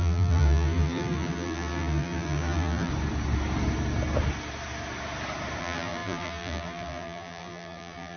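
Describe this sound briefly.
Truck engine and road noise heard from inside the cab while driving at speed on a highway.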